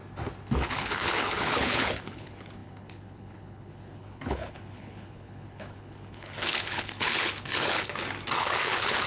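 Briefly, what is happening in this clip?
Cardboard shipping box being handled and opened, with scattered knocks and taps.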